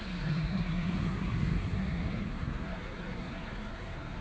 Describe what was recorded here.
Walking through the road, Traffic Sound, Motorcycle sound, Various shops voices, Binaural recordings, Zoom H4n + Soundman OKM II